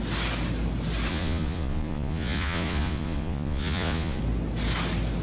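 Straw broom sweeping storm debris of leaves and twigs across bare soil: about five separate swishing strokes, roughly a second apart.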